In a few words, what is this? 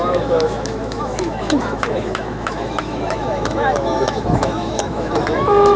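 clapping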